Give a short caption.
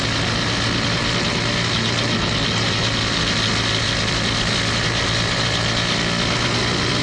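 Quarter midget's single-cylinder Briggs & Stratton Animal four-stroke engine running hard at racing speed, heard from the driver's seat with other cars' engines alongside.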